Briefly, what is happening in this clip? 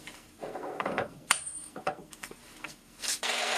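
Milling machine end mill cutting slots into a block of cold-rolled mild steel: a loud, steady cutting noise.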